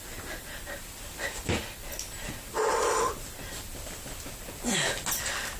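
A few breathy exhales, the second one voiced and falling in pitch, with a single sharp click just under one and a half seconds in.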